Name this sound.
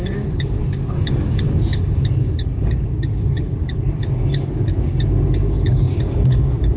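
car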